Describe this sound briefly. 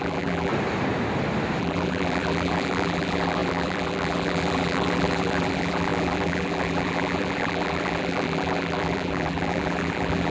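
Ocean surf: small waves breaking and washing in as a steady rush, swelling gently in loudness as each wave breaks.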